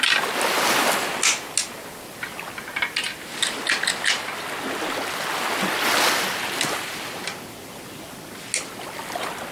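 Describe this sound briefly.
Handling noise.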